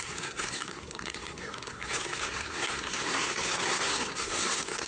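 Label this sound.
plastic bag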